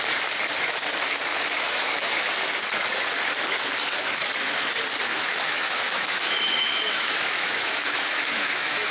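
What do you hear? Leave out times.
Steady rain falling: an even hiss with a few scattered sharp ticks of drops.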